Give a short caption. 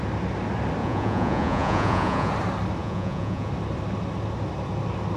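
Steady low hum of idling emergency vehicles.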